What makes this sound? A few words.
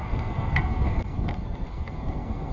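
wind noise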